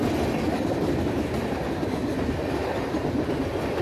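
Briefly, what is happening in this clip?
Empty railroad tank cars of a unit oil train rolling past, steel wheels running on the rail in a steady, unbroken rumble.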